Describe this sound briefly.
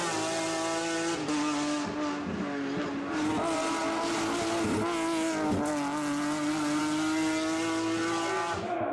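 BMW E36 M3 hillclimb race car's 3.2-litre S54 straight-six engine run hard, its pitch climbing through each gear and dropping sharply at the shifts and lifts for corners.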